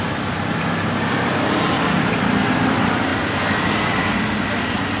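Steady road traffic noise: an even, continuous rumble and hiss with no sudden sounds.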